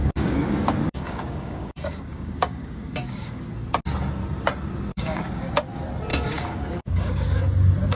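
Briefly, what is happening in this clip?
Metal spatula clinking and scraping against a large flat tawa griddle as chopped tomatoes are stirred into sizzling masala.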